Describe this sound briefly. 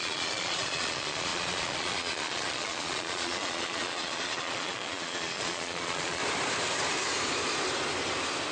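Double-stack intermodal freight train's well cars rolling past at speed close by: a loud, steady rumble and clatter of steel wheels on the rails.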